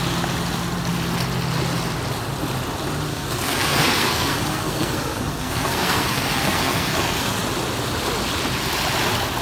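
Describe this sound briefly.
Small waves lapping and washing onto a sandy lake shore.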